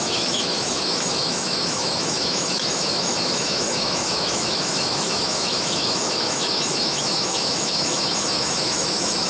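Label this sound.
insect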